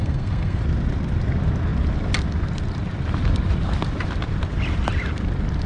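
Wind buffeting an action camera's microphone, a steady low rumble, with a few faint ticks scattered through it.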